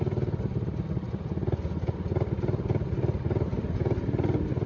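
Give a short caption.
Modified Motovox minibike's Predator 224cc single-cylinder engine running under load while riding.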